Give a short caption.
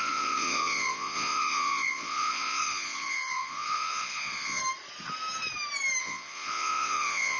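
Compact trim router running with a roundover bit, cutting the edge of a wooden ring.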